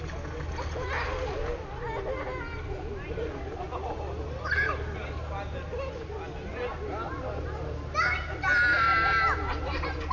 At Ernst Reuter Platz in Monheim am Rhein - the sound of the square near the small playground - children runnining around and making noises
soundmap nrw - topographic field recordings and social ambiences
Nordrhein-Westfalen, Deutschland